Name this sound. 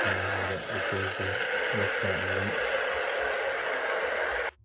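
hose spray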